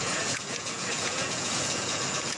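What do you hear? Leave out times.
A boat's engine idling steadily.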